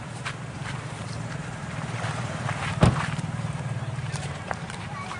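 A car door thudding shut about two and a half seconds in, the loudest sound here, over a steady low hum, with footsteps and small knocks on the roadside.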